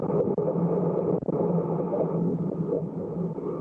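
Hurricane Ian's hurricane-force wind blowing in a dense, steady rush on the microphone, with a low droning tone under it, briefly cutting out a couple of times.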